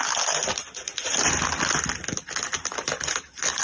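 Thin plastic packaging bag crinkling as a pack of 12x12 glitter paper sheets is slid out of it. The rustling comes in irregular bursts, with short pauses about a second in and near three and a half seconds.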